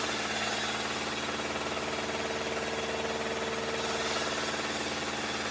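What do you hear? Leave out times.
Log band sawmill running steadily, its machinery making a constant hum that does not let up or change.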